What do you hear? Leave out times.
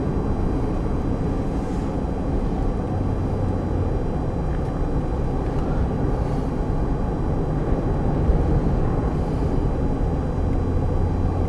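Steady low drone of a 2003 Chevrolet Silverado pickup under way, engine and road noise heard from inside the cab.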